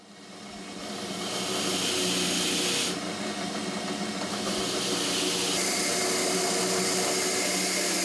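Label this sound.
wire wheel brush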